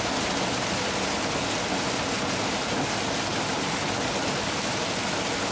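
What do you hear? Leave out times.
Small hailstones falling steadily onto garden soil and leaves: a dense, even hiss of many tiny impacts. It grows a little louder.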